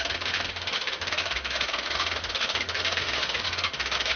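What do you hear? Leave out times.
Ford mud truck's V8 on open headers idling and creeping at low revs as the truck is driven off a trailer, with a rapid, choppy exhaust beat.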